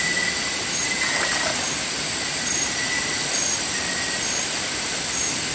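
Night insects calling: a steady high trill with short high chirps repeating a little under once a second, over an even hiss, and one faint click about one and a half seconds in.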